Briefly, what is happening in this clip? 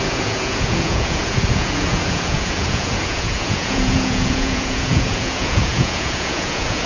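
Steady roar of a high waterfall, water plunging down a rock face into its pool, with some wind buffeting the microphone.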